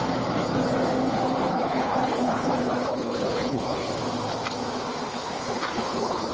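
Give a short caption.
Heavy road traffic: a large vehicle passing.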